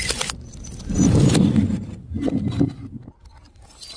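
Flames rushing up from a burning balloon: a sharp crackling burst at the start, then a loud, low whooshing gust and a second, smaller one.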